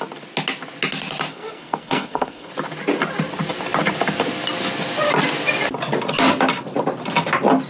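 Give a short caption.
Wooden mallet striking the handle of a wood chisel, sharp irregular knocks as the chisel cuts a mortise into a hardwood slab.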